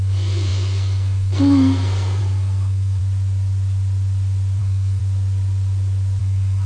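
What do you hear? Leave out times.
A steady low hum throughout, with a few faint clicks.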